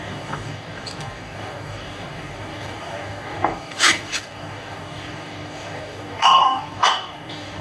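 A glass baking bowl clinks sharply against a ceramic plate a couple of times about halfway through, then clatters louder with a brief ring near the end as the bowl is turned over to release a microwave-baked sponge cake onto the plate.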